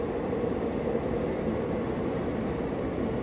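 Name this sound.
train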